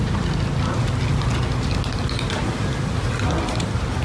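Cat chewing dry kibble: irregular, crisp crunching clicks, a cluster of them about halfway through and a few more near the end, over a steady low rumble.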